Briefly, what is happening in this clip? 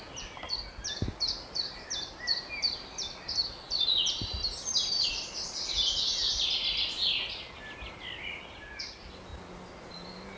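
Songbirds singing: phrase after phrase of quick, high repeated notes, several songs overlapping, over quiet background noise.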